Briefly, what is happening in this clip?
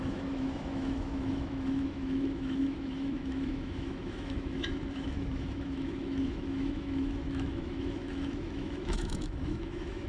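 Wind rushing over the microphone of a bicycle in motion, with a steady hum underneath and a few sharp clicks.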